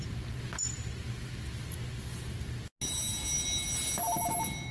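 Steel suspension parts and bolts clinking against each other as they are handled, over a steady low shop hum. A sharp clink comes about a second in, and a quick rattle of metal near the end.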